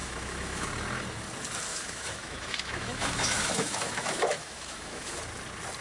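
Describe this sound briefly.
Open safari game-viewing vehicle driving off-road through the bush, its engine running steadily with occasional knocks and rattles over rough ground.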